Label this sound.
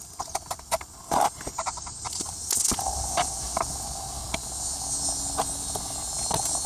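hose clamp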